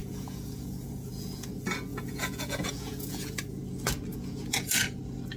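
A few short sharp clicks and knocks from handling around a nonstick frying pan with a pancake cooking in it: one just after the start, then three close together about four to five seconds in, the last the loudest. A steady low hum runs underneath.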